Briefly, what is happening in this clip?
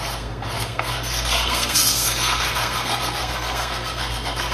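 Single-edge razor blade scraped back and forth over a varnished wooden board, a rasping stroke after stroke, shaving dried varnish drips off the surface.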